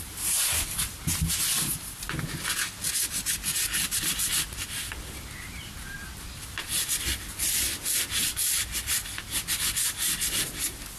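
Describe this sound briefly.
Wax crayon rubbed quickly back and forth on drawing paper, faint scratchy strokes coming in bunches with short pauses between.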